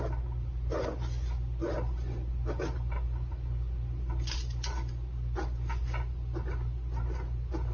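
Ballpoint pen writing numbers on spiral notebook paper: short, irregular scratchy strokes, faint, over a steady low hum.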